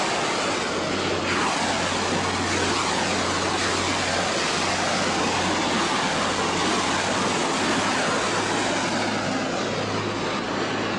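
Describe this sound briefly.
Iron Dome Tamir interceptor missiles launching one after another, their rocket motors making a loud, continuous rushing roar that holds steady.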